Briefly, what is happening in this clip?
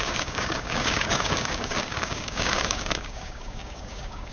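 Kindling being lit in a stainless steel Solo Stove Campfire wood stove.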